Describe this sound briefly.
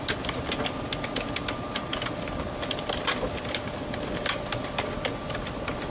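Typing on a computer keyboard: soft, irregular key clicks, some in quick runs, over a faint steady electrical hum.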